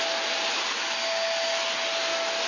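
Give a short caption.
Corded cyclonic stick vacuum running steadily as it is pushed across a hardwood floor: a rush of air with a steady high motor whine over it.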